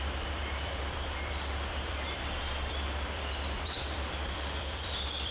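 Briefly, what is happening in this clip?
Steady outdoor noise with a constant low rumble.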